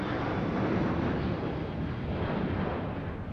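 Wind on the microphone: a steady rushing noise that swells and eases slightly.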